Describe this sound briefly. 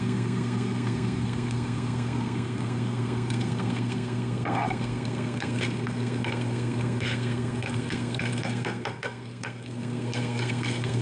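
Onion, egg and chicken sizzling steadily in a nonstick frying pan over a steady low hum.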